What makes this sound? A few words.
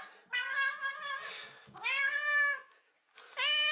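cat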